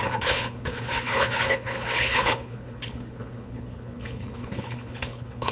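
A utensil scraping and stirring in a pot in several strokes, easing off about halfway through to a few light clicks, over a steady low hum.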